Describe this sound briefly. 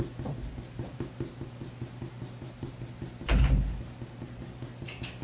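Coloured pencil working in small strokes on drawing paper.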